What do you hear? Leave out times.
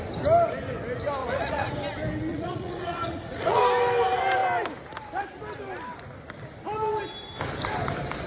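Basketball game on an indoor hardwood court: the ball bouncing on the floor amid players' and spectators' voices and shouts, echoing in a large gym hall.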